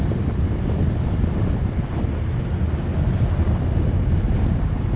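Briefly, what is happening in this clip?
Steady wind noise on a GoPro's microphone as it rides on a moving car, a constant low rumble mixed with road noise, with no breaks or changes.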